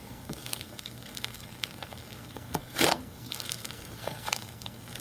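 Thick clay-filled slime being stretched and pulled apart by hand, crackling with many small sizzly pops, with a louder tearing hiss about three seconds in.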